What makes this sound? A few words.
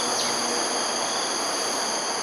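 insects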